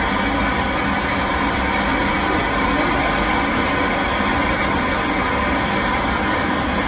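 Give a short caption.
A train running steadily at a station platform: a constant rumble and hum that does not change.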